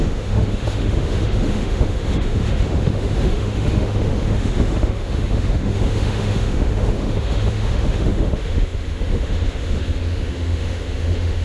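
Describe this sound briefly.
Wind buffeting the microphone on a pontoon boat underway, with water rushing past and the steady drone of its outboard motor.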